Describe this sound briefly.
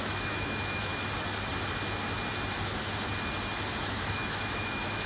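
Burmeister & Wain (MAN) slow-speed two-stroke marine diesel main engine running in its engine room: a loud, steady machinery din with a constant high whine.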